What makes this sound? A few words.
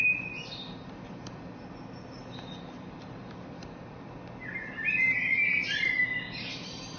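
bird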